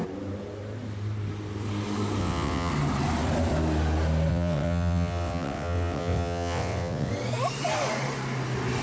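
Petrol engines of classic rally cars revving hard as the cars accelerate through a tight bend one after another, the engine note climbing and dropping with throttle and gear changes.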